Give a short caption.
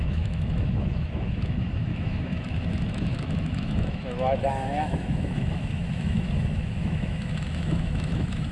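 Wind rushing over the microphone and the rumble of a knobby fat bicycle tyre rolling on tarmac, a steady, dense noise while riding along the road.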